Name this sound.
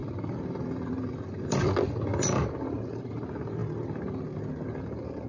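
spinning top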